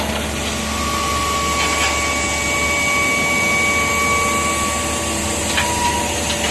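Diesel engines of a Hyundai crawler excavator and a tipper truck running steadily while the excavator loads rock into the truck. A faint whine runs through the middle, with a couple of light knocks.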